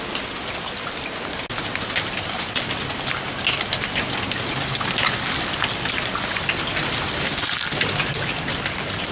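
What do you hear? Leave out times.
Dry leaves and twigs crackling and crunching underfoot on the forest floor, with scattered light clicks.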